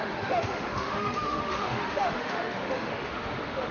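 Steady babble of many voices in a large hall, with scattered distant calls and shouts rising out of it.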